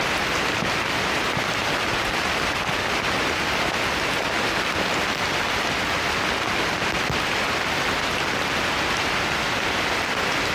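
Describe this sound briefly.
Steady rain falling.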